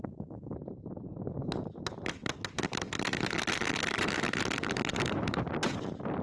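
A string of small firecrackers wrapped around a ball going off in a rapid crackle of bangs, starting about two seconds in and lasting about four seconds, densest in the middle, then stopping.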